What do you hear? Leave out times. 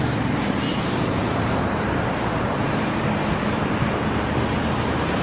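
Road traffic heard from a moving bicycle: a steady rush of road noise.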